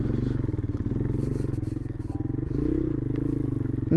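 Vento Screamer 250 motorcycle's liquid-cooled 250 cc engine running at low, steady revs while ridden off-road, its note rising briefly about three seconds in.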